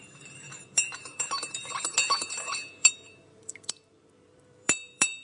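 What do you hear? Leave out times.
A spoon clinking against a cup: a run of ringing clinks.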